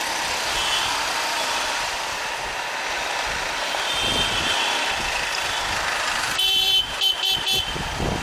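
Steady motorcycle and road noise from riding in slow, dense city traffic. About six seconds in, a vehicle horn gives four short, quick honks.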